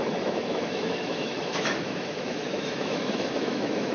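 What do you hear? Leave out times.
Freight train cars (covered hoppers and boxcars) rolling past: a steady rumble of steel wheels on the rails, with faint high tones from the wheels above it.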